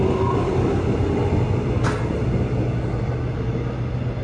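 Korail 371000-series electric train pulling out of the station: a brief rising motor whine near the start, then its running noise fading steadily as it leaves. A single sharp click about two seconds in.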